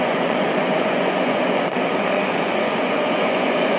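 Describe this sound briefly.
Tokyo Metro Namboku Line subway train running between stations, heard from inside the car: a loud, steady rush and rumble of wheels on rail with a few faint held tones over it.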